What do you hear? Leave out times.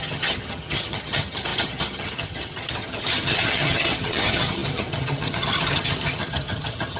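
HO scale model diesel locomotive and freight car rolling along sectional track.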